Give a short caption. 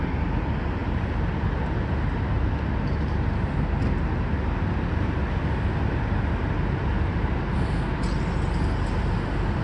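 Steady low rumble of idling semi-truck diesel engines mixed with traffic noise, with a few faint clicks.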